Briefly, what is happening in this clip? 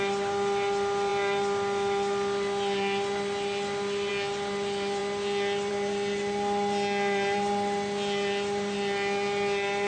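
UNICO TT milling machine's spindle running at speed with a steady, high machine whine as it cuts closed-cell foam.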